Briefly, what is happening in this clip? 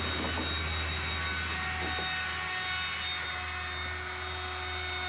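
A woodworking power tool or machine running steadily with a steady whine and hum.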